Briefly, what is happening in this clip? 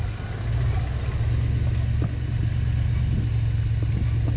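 Rock-crawler buggy engine running steadily at low revs, with a few sharp knocks spread through it.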